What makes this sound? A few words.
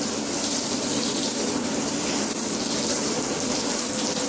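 running water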